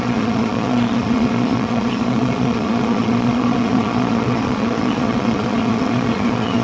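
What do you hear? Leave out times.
Traeger pellet grill running on its smoke setting: a steady mechanical hum from its fan, with one constant low tone.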